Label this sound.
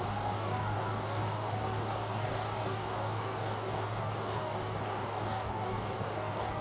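diesel engine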